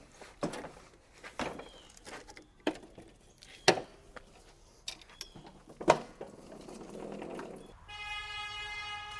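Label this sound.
lawn mower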